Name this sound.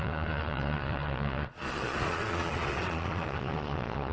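bus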